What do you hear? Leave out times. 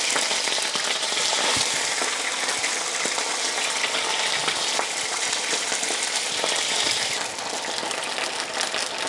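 Chicken pieces frying in a clay cazuela: a steady sizzling hiss dotted with many small pops and crackles as the meat browns.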